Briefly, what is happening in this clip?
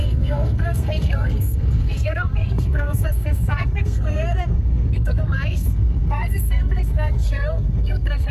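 Steady, loud rumble of engine and road noise inside a Volkswagen Kombi van's cabin while it drives, with a woman's voice over it.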